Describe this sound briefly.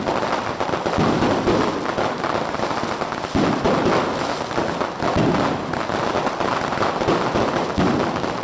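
Fireworks going off in a dense, unbroken barrage of crackling and popping.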